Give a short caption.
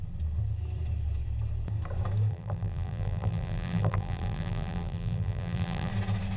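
Off-road 4x4's engine running steadily under load at crawling speed, with brush and branches scraping and knocking against the body.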